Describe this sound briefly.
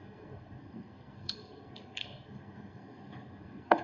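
A few short clicks and knocks of kitchen items being handled.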